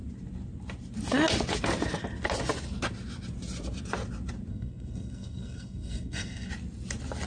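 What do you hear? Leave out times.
Scissors snipping through a paper envelope: scattered small snips and paper clicks over a faint low hum.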